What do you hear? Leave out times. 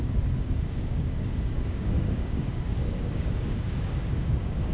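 Steady wind rushing over the microphone of a pole-held camera while parasailing, a constant low rumbling buffet with no pauses.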